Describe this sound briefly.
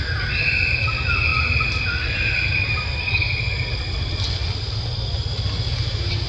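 Steady, high-pitched insect drone.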